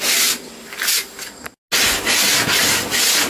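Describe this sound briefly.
Wooden planks of a box being sanded by hand with sandpaper.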